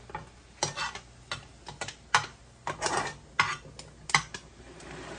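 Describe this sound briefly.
A kitchen utensil clinking and scraping against a pan and dishes in irregular, sharp knocks and short scrapes, as the fried egg-battered fish is handled.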